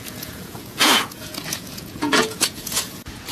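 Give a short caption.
Scattered clinks and knocks of cooking utensils and dishes being handled, some ringing briefly, over a faint steady hiss.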